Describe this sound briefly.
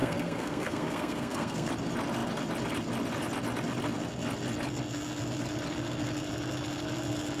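Drill press running with a cutter bit milling a groove into a wooden board: a steady motor whir mixed with the rasp of wood being cut.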